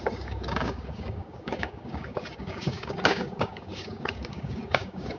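Plastic snap-button document folder being handled and flapped open, giving irregular crinkles and clicks. The sharpest click comes about three seconds in.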